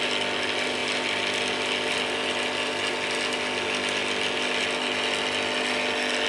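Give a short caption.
Aquarium air pump buzzing steadily.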